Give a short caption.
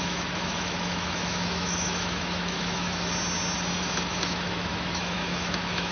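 A steady low hum under a faint even hiss, holding at one pitch with no other event.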